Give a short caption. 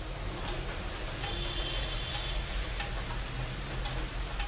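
Steady rain falling on a leafy shrub, many individual drops ticking on the leaves, over a low steady rumble.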